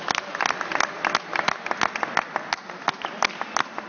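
Spectators applauding: a few dozen separate hand claps, sharp and irregular.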